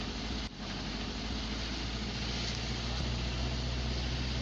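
Steady engine hum of a vehicle driving along a street, with even road and tyre noise, heard from inside the moving vehicle.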